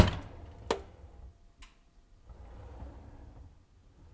Sound effects > Objects / House appliances
Rolling Drawer 03
drawer, dresser